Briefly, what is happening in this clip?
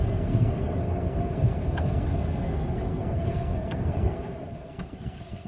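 Vehicle running and moving slowly, heard from inside the cab.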